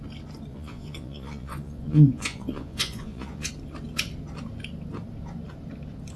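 A person eating braised kimchi close to the microphone: a short slurp as a mouthful goes in, a brief low hum about two seconds in, then chewing with a run of small sharp clicks.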